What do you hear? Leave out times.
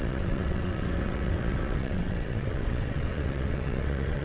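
Renault Megane II's 1.6 petrol four-cylinder engine pulling hard at high speed, heard inside the cabin with heavy wind and road rumble.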